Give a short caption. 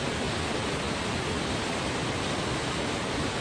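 Steady rush of a mountain stream running fast over rocks in small rapids.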